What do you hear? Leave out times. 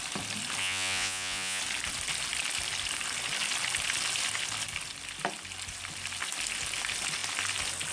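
Masala-coated fish pieces frying in hot oil in a frying pan over medium heat, a steady crackling sizzle, with a slotted metal spoon moving the pieces.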